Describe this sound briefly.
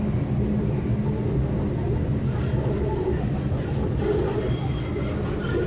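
Siemens S70 light rail car running at speed, heard from inside the car.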